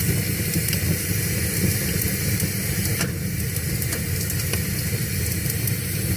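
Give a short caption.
Split logs burning in a metal fire pit: a steady low rumble of flames with scattered sharp crackles and pops from the wood.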